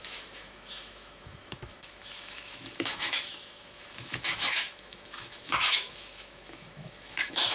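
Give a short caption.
A knife cutting food on a thin plastic cutting mat over a wooden board, in scattered sharp taps.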